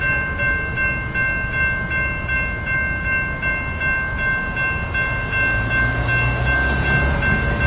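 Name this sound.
crossing bell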